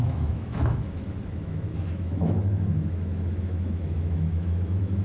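Steady low hum of a lift cabin running between floors, with two soft knocks about a half and two and a half seconds in.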